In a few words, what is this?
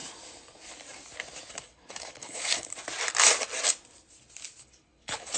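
card packs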